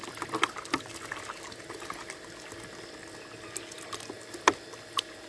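Water pouring from a plastic bottle into a plastic bowl, topping it up, with a few sharp clicks along the way, the loudest about four and a half seconds in.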